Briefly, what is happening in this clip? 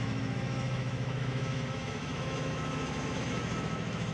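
TransPennine Express Class 68 diesel locomotive's engine running heavily as it moves slowly past.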